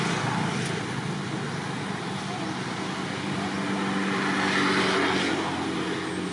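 A motor vehicle's engine running nearby, a steady hum that grows louder around the middle and then eases off, with a brief click near the start.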